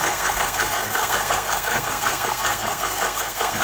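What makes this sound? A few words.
compressor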